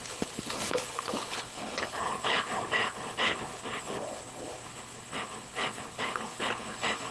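A dog panting, in short puffs about twice a second, with a few sharp clicks in the first second or so.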